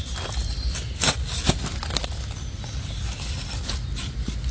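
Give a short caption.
Irregular rustling and crackling of dry forest-floor litter.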